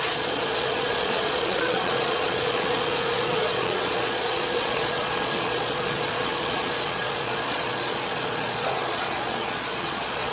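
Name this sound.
knitting machine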